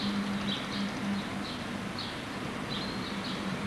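Small birds chirping in short, repeated calls over steady outdoor background noise, with a low steady hum underneath.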